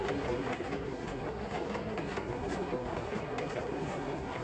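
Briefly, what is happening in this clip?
R188 subway train running past on the elevated steel structure: a steady rumble with wheels clacking over the rail joints.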